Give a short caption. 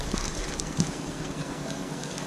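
A spinning rod being cast.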